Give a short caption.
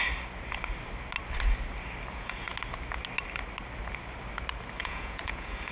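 Steady rain.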